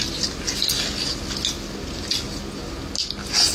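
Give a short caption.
Close-up eating sounds: wet lip smacks, sucking and chewing as soft, fatty stewed fish is bitten and sucked from gloved fingers.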